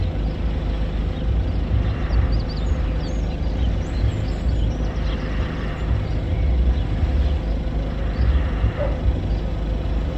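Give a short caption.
Steady low rumble and hum of idling road vehicles, with a few faint bird chirps.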